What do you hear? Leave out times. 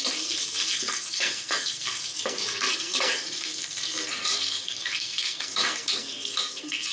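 Cashew nuts and whole spices frying in hot oil in an aluminium pressure cooker: a steady crackling sizzle. Through it come many short clicks and scrapes as a slotted metal spatula stirs against the pan.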